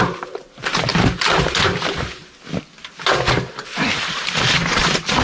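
Mountain bike knocking and clattering over wet, rounded limestone rock steps on a climb: a string of irregular thunks and clunks of tyres and bike striking rock.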